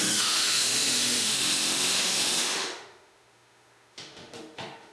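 Cordless impact driver running for about three seconds as it drives a 3.5-inch by 1/4-inch lag screw through ceiling drywall into a 2x6 and joist, then stopping; a few light clicks follow near the end.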